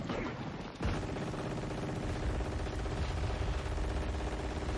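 Rapid, sustained machine-gun fire in a war-film battle scene, starting in a continuous burst about a second in.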